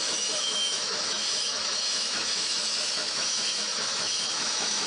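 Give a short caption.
Electric peanut chopping machine running steadily, its motor and belt-driven cutter grinding peanuts fed from the hopper into topping granules.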